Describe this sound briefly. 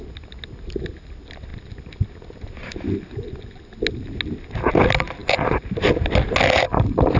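Underwater sound through a camera's waterproof housing.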